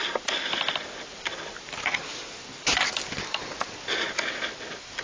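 Loose printed photo sheets from an album's folded photo book being handled and turned: soft rustles with scattered light clicks and taps, the sharpest about two and a half seconds in.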